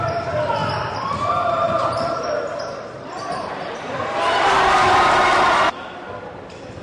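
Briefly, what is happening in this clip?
Basketball game sound in a gym: the ball bouncing, voices, and a crowd cheering.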